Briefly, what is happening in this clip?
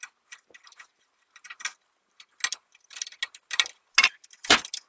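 Metal clicks, clinks and small rattles as a lock washer and nut are fitted and tightened onto a bolt in an engine crankcase. The ticks come irregularly in short clusters.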